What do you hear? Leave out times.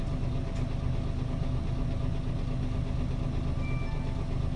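Diesel engine of a 2008 Nissan Diesel Space Runner RA city bus (PDG-RA273KAN), heard from inside the bus, running at a steady, unchanging hum as at idle.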